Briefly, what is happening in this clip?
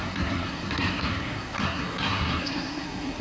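A basketball bouncing on a hardwood gym floor as players dribble and play, in irregular thuds. Sneakers squeak in short high chirps on the wood.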